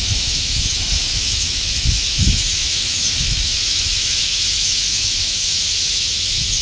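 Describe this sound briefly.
A dense, steady chorus of chirping from a huge flock of sparrows gathered in acacia trees at their evening roost.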